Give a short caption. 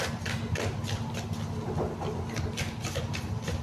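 A deck of tarot cards being shuffled by hand: a faint, uneven run of quick papery clicks.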